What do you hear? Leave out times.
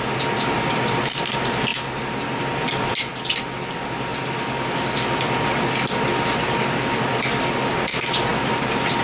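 Kitchen shears snipping through the shells of swimming-crab (gazami) legs and claws, in irregular sharp clicks and cracks, over a thin stream of tap water running steadily onto a wooden cutting board.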